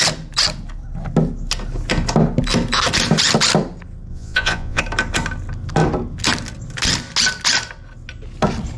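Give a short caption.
Socket ratchet clicking in several quick runs as the bolts of a Honda HRX217 mower engine's valve cover are backed out.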